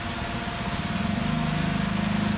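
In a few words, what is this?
motor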